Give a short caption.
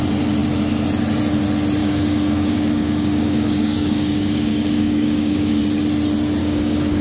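Large natural gas engine-generator running steadily under load while supplying about 300 kW to the grid: a constant engine drone with a strong, even hum.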